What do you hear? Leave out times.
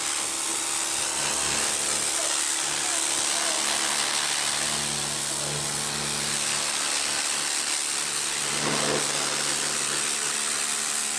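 Pressure washer running steadily, its water jet hissing against the hide of a scalded hog carcass to blast off the remaining hair and outer skin, over the constant hum of the washer's motor.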